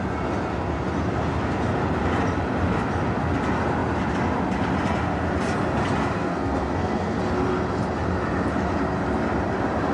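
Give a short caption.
Freight train tank cars and a covered hopper rolling past close by: a steady, loud rumble of steel wheels on rail, with scattered clicks as the wheels cross the rail joints.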